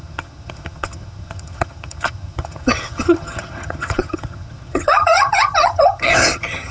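Light clicks and taps of typing on a phone's touchscreen keyboard, then, about four and a half seconds in, a run of quick, high, squeaky rising cries and a short burst of noise.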